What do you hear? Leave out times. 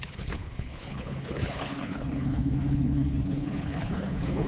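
Footsteps crunching on a gravel and pebble shore, with water splashing and wind on the microphone.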